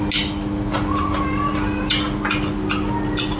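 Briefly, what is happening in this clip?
Eating at a table: chopsticks and a metal spoon clicking against bowls and plates in irregular light taps, with chewing and mouth sounds between them, over a steady low hum and a high steady whine.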